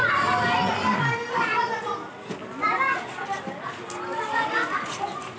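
Children's voices chattering and calling out in a street, with other people talking among them.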